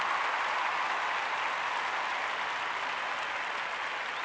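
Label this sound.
applause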